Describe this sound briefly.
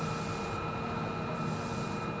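Interior running sound of an Osaka Municipal Subway Series 10 car in a tunnel: steady wheel-and-rail rumble under a constant electrical whine.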